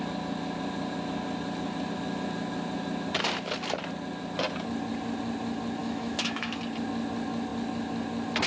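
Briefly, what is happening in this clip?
Steady hum of an idling pickup engine.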